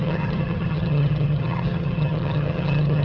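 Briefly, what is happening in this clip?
Polaris RZR XP 900 side-by-side's 875 cc parallel-twin engine running on and off the throttle over rough trail, its pitch stepping up and down.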